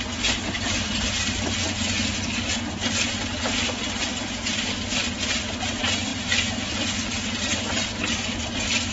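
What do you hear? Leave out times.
Homemade drum mixer turning a load of compost: a steady motor hum under the continuous patter and rattle of compost tumbling inside the steel drum. The builder finds the motor short of power for the load.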